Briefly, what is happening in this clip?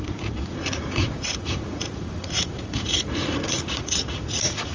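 Applique scissors snipping thin white vinyl close to the stitching.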